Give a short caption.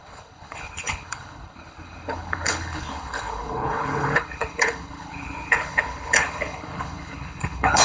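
Scattered metallic clicks and clinks of hand tools and small carburettor parts being handled and fitted.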